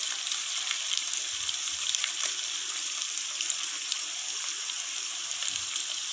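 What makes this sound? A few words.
frying food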